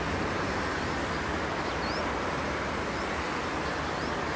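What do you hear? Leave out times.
Steady low hum and running noise of a Yoro Railway electric train standing at a station platform.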